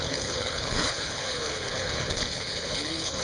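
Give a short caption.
Drag-racing quad (ATV) engines revving and pulling away up the sand hill.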